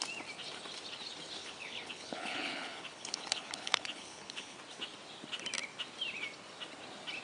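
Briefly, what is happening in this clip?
Bay American Quarter Horse gelding cantering on arena sand: soft, scattered hoofbeats, with small birds chirping in the background.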